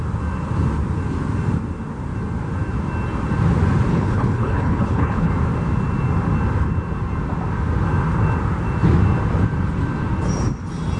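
Freight train of autorack cars rolling slowly past, with a steady rumble of wheels on rail and car bodies. A brief high wheel squeal comes near the end.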